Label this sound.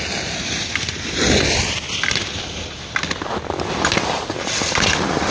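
skis on snow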